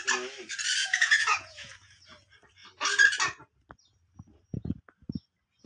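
Calls of a domestic fowl: one long call that falls in pitch at its end, then a shorter loud squawk about three seconds in.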